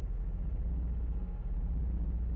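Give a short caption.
High-speed passenger ferry's engines and hull running at cruising speed, heard inside the cabin as a loud, steady, deep rumble with a faint engine hum above it.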